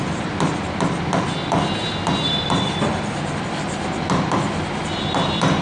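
Marker writing on a whiteboard: the tip taps the board sharply at each stroke, about two or three taps a second, with a few short squeaks as it drags across the surface.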